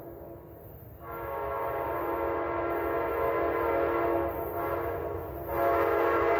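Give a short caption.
An Amtrak passenger train approaches sounding its diesel locomotive's horn in several long blasts that grow louder as it nears, the last dipping in pitch as the engine goes by. After the horn stops.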